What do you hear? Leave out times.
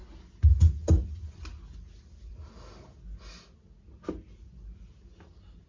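Tailor's shears cutting cotton fabric on a worktable: a few sharp clicks of the blades.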